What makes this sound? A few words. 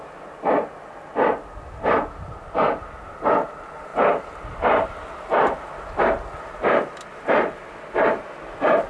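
steam locomotive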